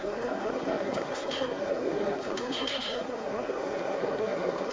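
Hand hammer striking a red-hot railroad spike on the anvil in irregular clusters of blows, each a sharp clink, some with a short ring, over a steady hum.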